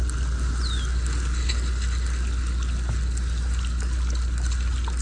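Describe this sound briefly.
Spinning reel being cranked steadily to retrieve a lure, a soft continuous whir with a few faint clicks, over a steady low rumble.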